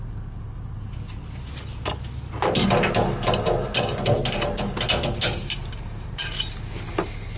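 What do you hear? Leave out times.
Clicks, taps and rubbing of metal as the canister filter under a heating-oil tank is loosened by hand and its bowl taken off, over a steady low hum.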